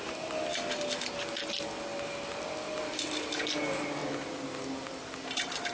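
Light, scattered metallic clicks as hydraulic roller lifters are handled and set into the lifter bores of an LS3 engine block, a few at a time with short pauses between.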